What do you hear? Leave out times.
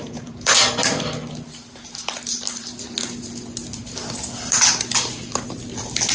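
A cockatoo cracking in-shell pine nuts with its beak: irregular sharp cracks and crunches of splitting shell.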